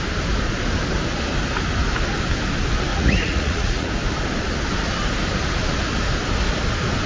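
Steady rush of water from a mountain stream or waterfall, with a short faint high chirp a little before halfway.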